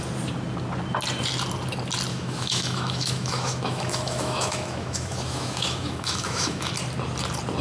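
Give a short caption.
Close-up eating sounds of a person biting and chewing steamed paneer momos, with many short, sharp mouth clicks throughout. A steady low hum runs underneath.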